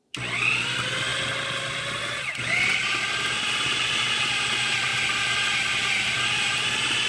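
Black+Decker food processor running, its blade chopping sticky Medjool dates and dried shredded coconut into a paste. The motor whine starts abruptly, dips briefly and spins back up about two and a half seconds in, then cuts off sharply at the end.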